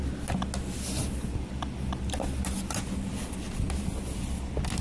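Plastic bottom cover of an HP Mini laptop being pressed onto the base, giving a handful of sharp plastic clicks and creaks as its tabs are worked into their slots.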